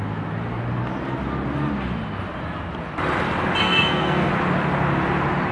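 Outdoor background noise with a low motor-vehicle engine hum that rises and falls in pitch. About two and a half seconds in, the sound changes abruptly to a louder, brighter hiss of open-air background noise, with a brief high chirp a second later.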